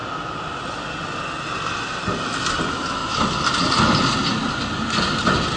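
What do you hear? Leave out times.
Flatbed truck driving past.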